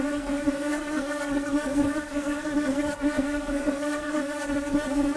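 Flies buzzing: a loud, steady wingbeat drone that wavers slightly in pitch.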